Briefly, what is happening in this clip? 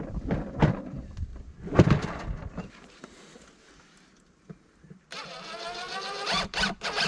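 Plastic wall-mounted hose reel knocking and clattering as it is hung onto its wall bracket.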